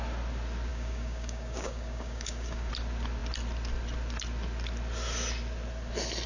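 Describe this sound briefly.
Eating noises: disposable wooden chopsticks clicking against a bowl of noodle soup many times, with several short slurps and chewing of noodles, over a steady low hum.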